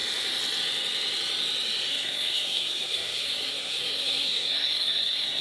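Drivetrain of a large radio-controlled model truck whining steadily as it drives, the pitch drifting slightly up and down.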